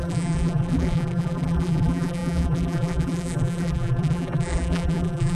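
Steady low electrical hum and rumble of a stationary double-deck electric train, swelling and easing slightly, with a pitched drone underneath.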